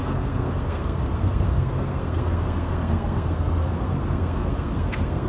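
2001 Subaru Forester's flat-four engine idling steadily, a low even hum.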